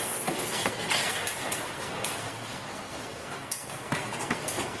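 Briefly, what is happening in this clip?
Intermodal flatcars loaded with highway trailers rolling past.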